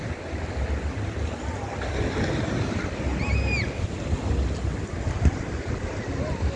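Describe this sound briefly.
Waves washing onto a sandy beach, with wind buffeting the microphone in gusty low rumbles.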